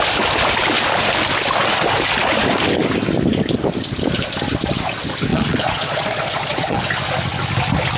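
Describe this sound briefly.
Water splashing and trickling out of a fine-mesh prawn net as it comes up out of the river.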